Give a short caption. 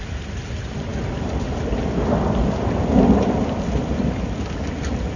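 Steady rain falling in a thunderstorm, with low rolling thunder.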